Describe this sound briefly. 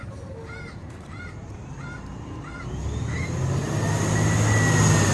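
A Blue Bird school bus's Cummins Westport ISL-G natural-gas engine running.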